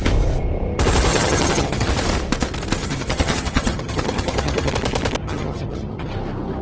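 Automatic rifle fire: a few single shots, then from about a second in a long run of rapid continuous fire that thins into scattered shots near the end.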